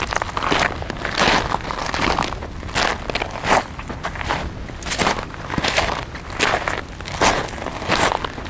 alt reddevitz: strand - the city, the country & me: soundwalk at the beach, part 2
the city, the country & me: october 3, 2010
Middelhagen, Germany